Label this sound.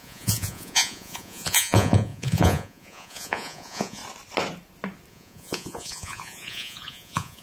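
pouring water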